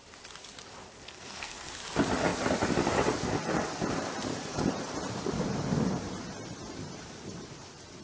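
Rain and thunder: a steady hiss of rain, then a thunderclap a little over one and a half seconds in that rumbles on and slowly dies away.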